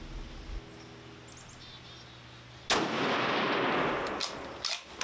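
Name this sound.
rifle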